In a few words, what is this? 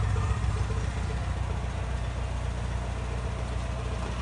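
car engine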